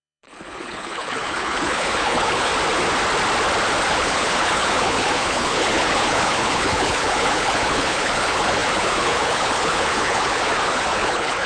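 Loud, steady rush of pouring water, like a waterfall or spillway, fading in over the first two seconds and then holding even.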